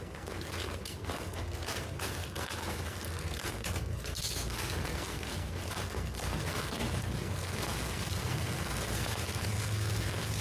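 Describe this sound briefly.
Thin plastic courier mailer bag crinkling and crackling as it is cut and torn open by hand, with many irregular sharp crackles.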